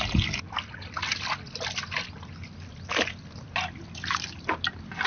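Water poured into a clay pot of chopped raw country chicken, the pour stopping about half a second in. Then hands work the wet meat, with scattered drips, squelches and small splashes as pieces are lifted and water runs off them back into the pot.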